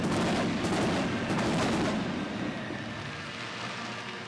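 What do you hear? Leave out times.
Dense barrage of aerial fireworks bursting, booms and crackles following one another in quick succession.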